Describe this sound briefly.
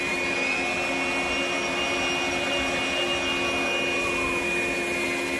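A 9-inch dustless drywall sander with a 60-grit disc running against a boat's painted hull bottom, together with the shop vacuum drawing dust through its hose: a steady motor whine.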